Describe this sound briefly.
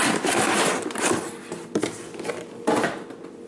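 Cardboard and plastic packaging being handled: a box slid out of a cardboard carton and opened.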